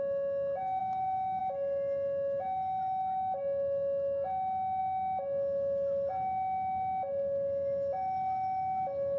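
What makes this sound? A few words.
level crossing alarm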